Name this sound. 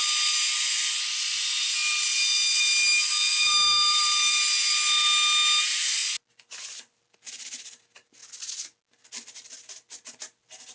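trim router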